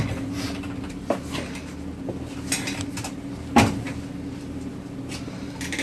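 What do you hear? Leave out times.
Handling noise of a plain 2008 Zippo lighter turned in a cotton-gloved hand: scattered soft knocks and clicks of the metal case.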